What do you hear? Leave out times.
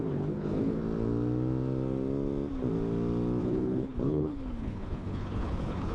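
Husqvarna 701 Supermoto's single-cylinder engine accelerating hard through the gears.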